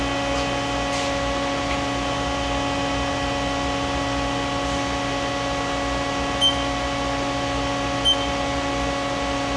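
Steady electrical hum from a powered-up Haas VF-2SS CNC vertical machining center, with several steady tones, its spindle not yet running. Two short high beeps from the control keypad sound about six and a half and eight seconds in.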